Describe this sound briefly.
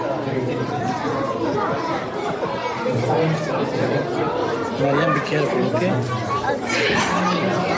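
Many children and adults chattering at once in a large hall, no single voice clear.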